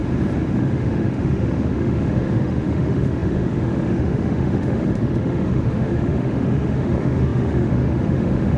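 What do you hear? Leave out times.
Steady cabin noise inside an Airbus A321-200 airliner in flight: the jet engines and rushing airflow make an even low roar, with a faint high steady whine over it.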